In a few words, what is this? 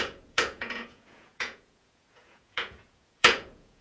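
hammer on anvil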